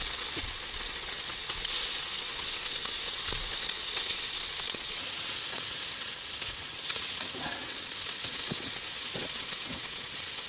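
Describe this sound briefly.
Dakgalbi (spicy chicken) sizzling steadily on a hot grill plate.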